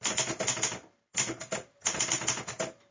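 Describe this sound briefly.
1948 Hermes 2000 manual portable typewriter being typed on: rapid runs of typebar strikes in spurts, with short pauses between them.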